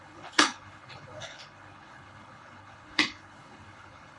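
Two sharp clicks about two and a half seconds apart, with a few faint light taps between: a plate knocking against a large aluminium cooking pot while biryani rice is scooped out of it.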